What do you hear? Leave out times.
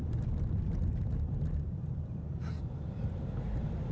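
A car driving at town speed: a steady low rumble of engine and road noise that swells and eases a little.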